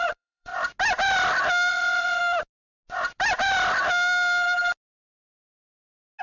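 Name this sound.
rooster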